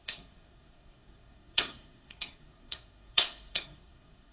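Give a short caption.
Plastic squeeze bottle of applesauce being handled and squeezed: a series of short, sharp clicks and crackles.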